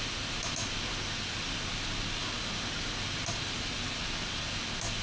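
A few faint computer mouse clicks over near silence: two close together about half a second in, then single clicks later on, made while setting up a screen share.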